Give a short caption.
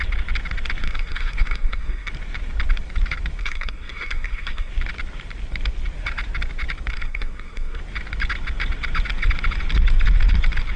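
Mountain bike being ridden along a trail: a continuous fine crackle and rattle over a low rumble.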